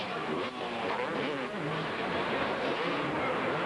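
Engines of 250cc supercross motorcycles revving as the bikes race through the track's corners, their pitch rising and falling over a steady wash of track noise.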